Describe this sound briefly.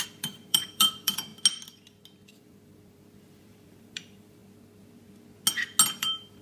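Metal spoon clinking against a china plate and bowl while salad is served.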